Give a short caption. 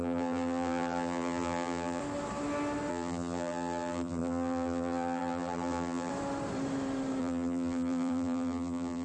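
Sport bike's engine running under way at road speed, over a steady rush of wind.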